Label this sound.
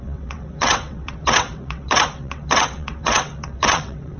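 camera shutter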